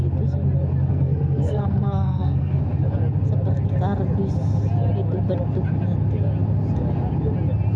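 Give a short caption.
Steady low drone inside a moving road vehicle's cabin, engine and road noise at cruising speed, with indistinct voices talking now and then over it.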